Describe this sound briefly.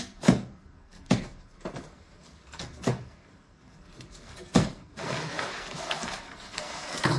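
A cardboard shipping box and its plastic packing straps being handled.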